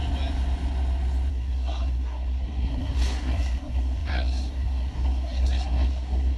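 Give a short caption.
Inside the cabin of a 1979 Ford Fairmont with a small-block Ford V8, the engine is running steadily under way with road noise.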